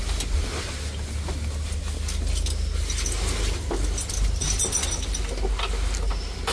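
A bunch of keys jangling and clicking as it is handled and fitted into a bus's ignition, over a low steady hum.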